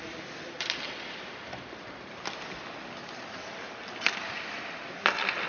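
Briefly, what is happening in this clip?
Ice hockey play on a rink.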